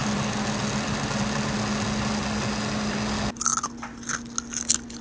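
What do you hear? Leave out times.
A 3D printer running with a steady mechanical whir and hum.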